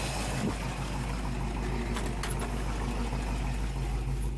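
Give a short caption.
1967 Shelby Mustang's original solid-lifter V8 idling steadily.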